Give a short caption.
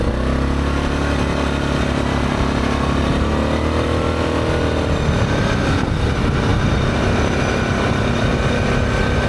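ATV engine running at road speed.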